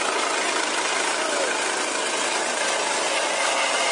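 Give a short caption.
A light helicopter with a shrouded tail rotor hovering low and settling onto the pad: steady, dense turbine and rotor-wash noise with a faint whine.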